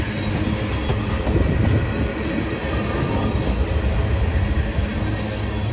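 Freight train of tank cars rolling past close by: a loud, steady rumble of steel wheels on the rails.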